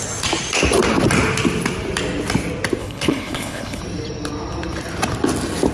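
Paperback workbooks being lifted out of a cardboard box and laid down: scattered taps and knocks of books on cardboard, with some paper rustling.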